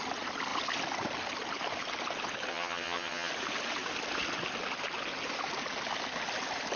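Shallow creek water running steadily, a constant rushing trickle.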